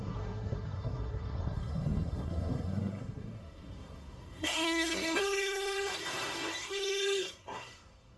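Scania 143M 500's V8 diesel pulling away, its low engine note rising in pitch, then a truck air horn sounding four alternating notes, low-high-low-high, over about three seconds.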